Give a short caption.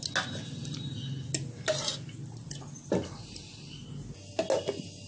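A spoon clinking and scraping against a stainless-steel mixer-grinder jar as thick curd is spooned in: scattered sharp clinks and knocks, about eight in all.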